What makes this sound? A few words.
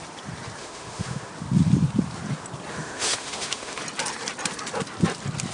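dog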